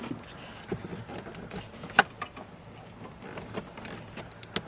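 Scattered plastic clicks and rattles from a car's gauge cluster and its wiring connectors being worked by hand behind the dash, with one sharp click about two seconds in and another near the end.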